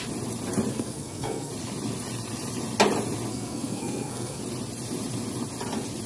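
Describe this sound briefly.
Chicken grilling on a wire barbecue rack: a steady hiss.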